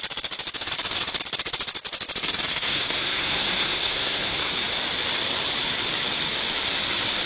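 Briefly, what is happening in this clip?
Rattlesnake rattling its tail: a continuous high-pitched buzz, the snake's warning signal.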